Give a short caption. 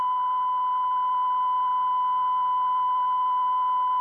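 Continuous 1 kHz test tone broadcast with the UEIT television test card: a single steady beep-like pitch that never changes or breaks, with faint hiss beneath it.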